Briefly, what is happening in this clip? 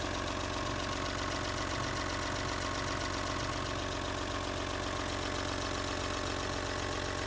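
Audi 2.5 TDI V6 turbodiesel (AFB) running.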